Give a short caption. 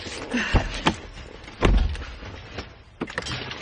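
Scattered clicks, knocks and thumps of someone moving and handling things inside a car.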